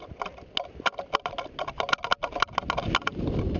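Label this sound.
footsteps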